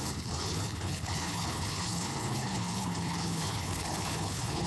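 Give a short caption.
Several demolition-derby truck engines revving up and down against each other, with scattered sharp bangs of impacts.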